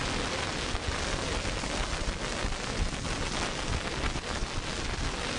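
Steady rush of wind and riding noise on the microphone of a camera carried on a dirt bike moving fast along a dusty dirt trail.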